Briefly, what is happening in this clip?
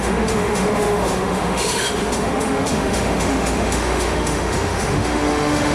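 Caltrain bilevel passenger cars rolling past close by: a steady rumble of steel wheels on rail with evenly repeating clicks and a low steady hum underneath.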